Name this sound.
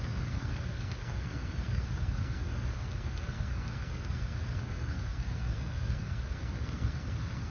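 rain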